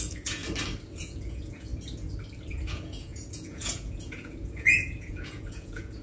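Scattered light clicks and taps of an African grey parrot's beak and feet on a metal play-stand perch as it climbs and hangs upside down, with a brief high squeak about five seconds in.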